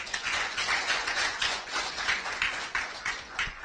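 Audience applause: many hands clapping at once, starting suddenly and keeping an even level.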